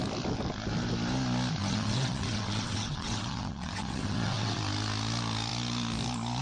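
Quad bike (ATV) engine revving up and down repeatedly as the machine slides through loose sand, settling to a steadier note near the end.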